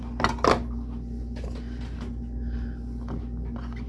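Two sharp knocks close together about half a second in as the metal top of a manual slap-press chopper is set down on a wooden cutting board, then quiet handling sounds as broccoli pieces go into the chopper's glass bowl.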